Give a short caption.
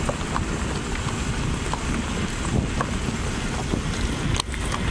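Wind buffeting the microphone in uneven gusts: a continuous low rushing noise that rises and falls.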